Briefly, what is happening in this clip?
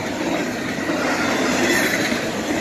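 Double-stack intermodal freight train of container well cars rolling past, a steady rumble and clatter of steel wheels on rail.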